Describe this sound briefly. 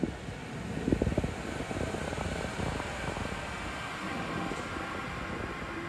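Train running through the station with a steady rushing rail noise, with gusts of wind buffeting the microphone.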